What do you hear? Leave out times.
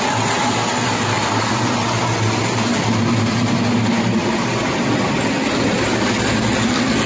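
O-gauge model trains running on three-rail track: a steady rumble and whir of the locomotive motors and wheels on the metal rails.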